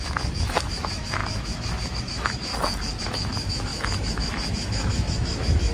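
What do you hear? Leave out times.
Insects chirping steadily in a fast, even pulse, high-pitched, with a low rumble underneath.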